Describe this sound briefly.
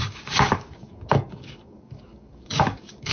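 A kitchen knife slicing an onion on a plastic cutting board.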